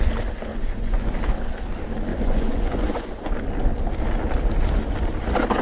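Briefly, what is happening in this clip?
Mountain bike ridden fast down a rough dirt forest trail, heard close up from the rider's action camera: tyres running over dirt and dry leaves, the bike rattling and clicking over bumps, and wind buffeting the microphone.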